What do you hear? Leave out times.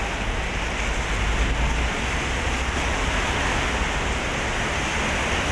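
Heavy typhoon rain pouring down as a loud, steady rushing hiss, with wind rumbling on the microphone.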